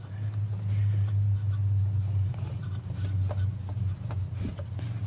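Oil filter being unscrewed by hand: faint rubbing and scraping with a few soft ticks, over a steady low hum.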